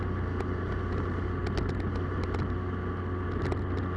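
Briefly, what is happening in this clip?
Vehicle engine running at a steady cruise with road and wind noise, heard from a camera mounted on the moving vehicle.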